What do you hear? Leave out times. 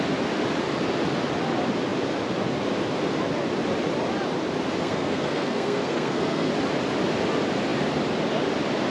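Surf washing onto a sandy beach: a steady rush of breaking waves with no distinct strokes.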